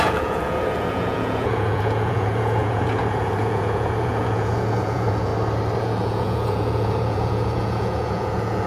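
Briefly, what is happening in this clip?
Hydraulic excavator's diesel engine running steadily with a low hum.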